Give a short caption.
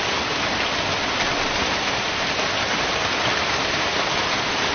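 Hail falling steadily: a dense, even patter of countless small hits over a constant hiss.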